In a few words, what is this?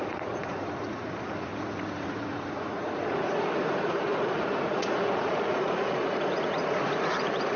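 car engine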